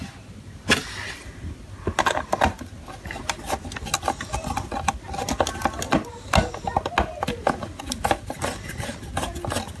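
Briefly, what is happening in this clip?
Phillips screwdriver turning a small screw into the sheet-metal casing of a ceramic hob, giving irregular small metallic clicks and scrapes.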